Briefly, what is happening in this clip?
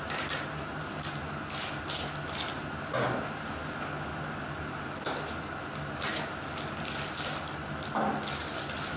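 Trading cards and foil pack wrappers being handled: a run of crisp clicks and crinkles.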